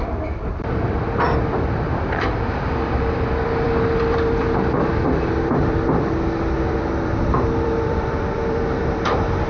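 DR class 86 steam tank locomotive standing under steam: a steady hum, broken by scattered sharp metallic knocks and clicks, several of them close together around the middle.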